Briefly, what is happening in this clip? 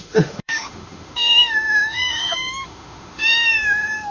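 A cat meowing over and over.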